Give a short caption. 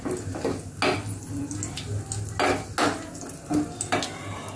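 Metal spoon clinking and scraping against a small steel tadka pan while dried red chillies are stirred in hot ghee.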